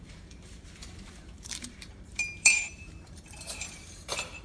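Ceramic mugs and a metal spoon clinking: a few light knocks, with one brighter, ringing clink about halfway through.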